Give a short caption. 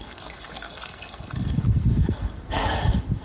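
A faint trickle of water among stones and wet leaves.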